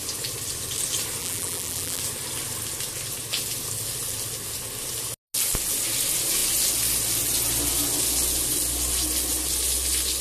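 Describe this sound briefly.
Onion–garlic–ginger masala paste sizzling in hot oil in a nonstick kadai while a wooden spatula stirs it: a steady hiss with fine crackling.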